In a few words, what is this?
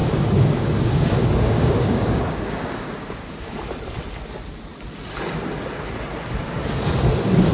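sea waves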